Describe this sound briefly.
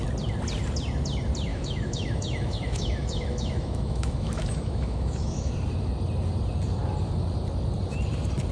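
A songbird singing.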